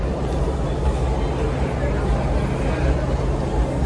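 Steady background noise with a low, even hum and indistinct voices.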